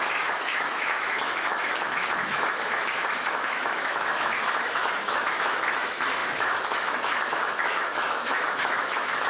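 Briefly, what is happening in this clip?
Audience applauding: a long, steady round of dense clapping with no let-up.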